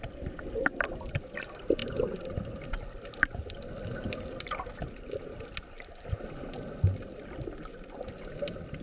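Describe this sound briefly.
Underwater sound just below the sea surface: a muffled, steady water rush with many scattered clicks and pops.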